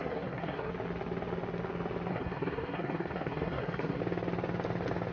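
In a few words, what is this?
machinery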